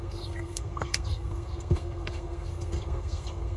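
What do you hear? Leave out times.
Newborn kittens suckling at their mother cat: faint scattered clicks and tiny squeaks over a low steady rumble and a faint hum.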